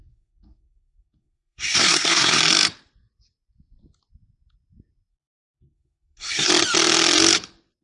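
Cordless drill driving screws through the flange of a rubber vent pipe boot, in two runs of about a second each, one about two seconds in and one near the end, its whine rising as each run starts.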